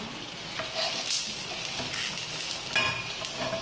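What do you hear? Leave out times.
Banana-leaf-wrapped fish parcels sizzling in a hot pan while metal spoons scrape and clink against the pan as they are lifted out.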